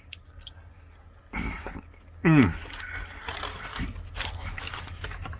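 Aluminium foil crinkling and a fork clicking and scraping in baked acorn squash, with a short falling 'mm' from the eater about two seconds in.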